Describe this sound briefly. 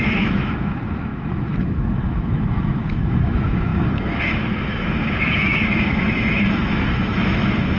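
Airflow of paraglider flight buffeting the microphone.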